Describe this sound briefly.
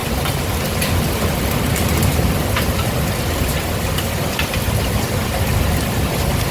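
Heavy rain falling steadily in a thunderstorm, with many scattered sharp ticks of drops striking nearby surfaces and a low rumble underneath.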